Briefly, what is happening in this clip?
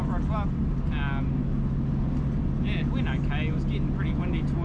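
Cabin noise inside a moving Morris Minor: the car's four-cylinder engine and road noise run steadily with a constant low hum.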